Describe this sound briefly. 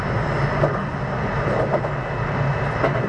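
Kintetsu 9020-series electric train (set 9025F, Mitsubishi traction equipment) running at speed between stations, heard from inside the car: a steady rumble with wheels clicking now and then over rail joints, and faint steady tones above it.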